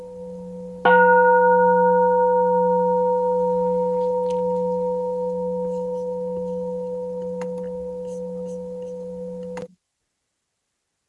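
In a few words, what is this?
singing bowl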